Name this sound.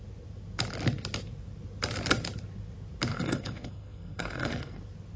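electric motor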